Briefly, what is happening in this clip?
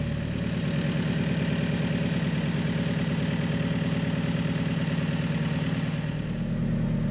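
Volkswagen T4 Transporter pickup's engine idling steadily.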